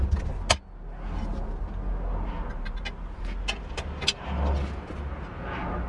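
Bicycle rear wheel spinning freely in its frame, with a low rumble and sharp metallic clicks, the loudest about a second in and two more around four seconds in.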